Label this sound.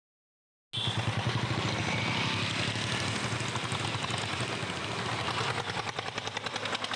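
road traffic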